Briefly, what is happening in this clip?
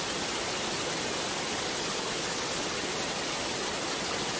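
Waterfall's steady, even rush of falling water, with a few faint bird chirps above it.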